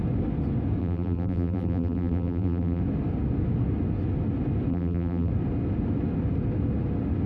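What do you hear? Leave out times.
Airbus A320 cabin noise in the climb after takeoff: the steady drone of the jet engines and rushing air heard through the fuselage.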